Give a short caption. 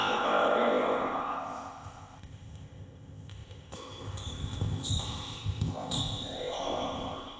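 Doubles badminton rallies: sharp racket strikes on the shuttlecock and quick footwork on the court, with players' voices calling out during and between points.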